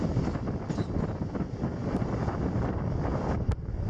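Train running over a bridge, heard from an open door: a steady rumble of wheels on rails with wind buffeting the microphone, and a sharp click near the end.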